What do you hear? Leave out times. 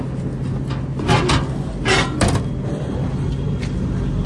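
Retro hamburger vending machine delivering.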